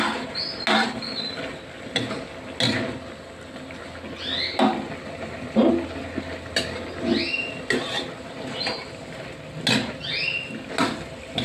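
Metal ladle knocking and scraping against a wok while stir-fried choy sum and tofu are turned over, roughly one clatter a second, several strokes drawn out into short rising scrapes of metal on the pan.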